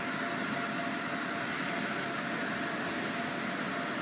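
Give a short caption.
Alluvial gold ore washing machinery running steadily: a constant mechanical hum with a few steady tones over an even rushing noise.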